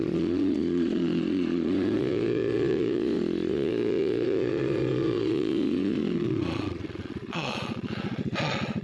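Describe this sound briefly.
Apollo RFZ 125cc pit bike's single-cylinder four-stroke engine revving up and down in several swells as it is ridden over rough trail.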